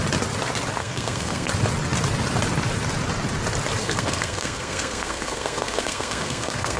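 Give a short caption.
Steady rain falling, an even hiss dotted with many small drop hits.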